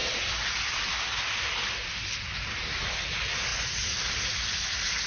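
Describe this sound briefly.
Garden hose spray nozzle showering water onto grass.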